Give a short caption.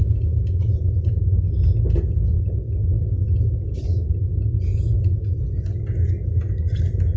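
Passenger train running, heard from inside the coach: a steady low rumble.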